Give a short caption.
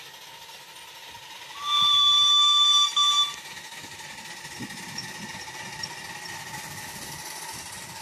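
Miniature vertical-boiler steam locomotive's whistle.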